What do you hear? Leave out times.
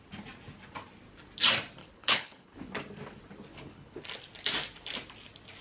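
Pleated paper blind being unfolded and pressed into place: stretches of paper rustling and crinkling.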